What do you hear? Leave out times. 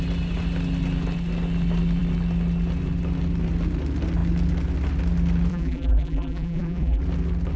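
Loud, steady low drone of several held tones under a rushing, crackling noise.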